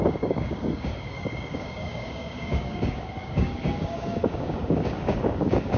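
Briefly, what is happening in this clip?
A Keisei 3000-series electric commuter train pulls out, its motor whine rising in pitch as it speeds up, with wheels clacking over the rail joints. After an abrupt drop in level, another Keisei commuter train runs in with a high whine that slowly falls in pitch as it brakes.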